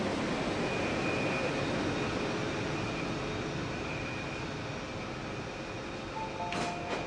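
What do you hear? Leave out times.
MTR SP1900 electric train rolling alongside the platform and slowing to a stop, its running noise fading with a faint steady whine.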